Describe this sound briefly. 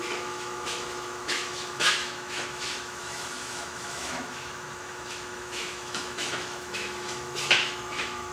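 Steady machine hum of running print-shop equipment, with scattered knocks and clicks from things being handled.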